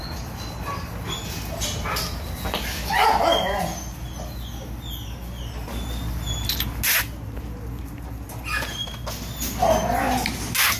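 Shelter dogs barking in their kennels in short bouts, the loudest about a third of the way in and again near the end. Two sharp knocks ring out in between, over a steady low hum.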